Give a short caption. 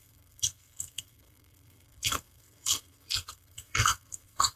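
A person chewing food close to the microphone.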